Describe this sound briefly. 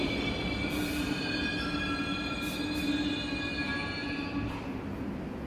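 R62A subway train braking to a stop beside the platform.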